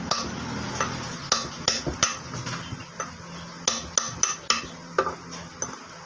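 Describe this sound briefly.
Hammer striking a steel chisel to dress the grooves of a flour-mill (atta chakki) millstone: sharp metallic taps in irregular runs.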